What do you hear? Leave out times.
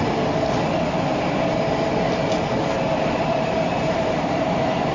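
Electric commuter train running along the line, heard from inside the front car behind the driver's cab: a steady rumble of wheels on rail with a motor whine that slowly rises in pitch, and a few light clicks.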